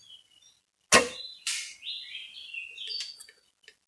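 An arrow shot from a traditional wooden bow: a single sharp snap of the bowstring about a second in, then a second, softer sound about half a second later. Birds chirp faintly afterwards.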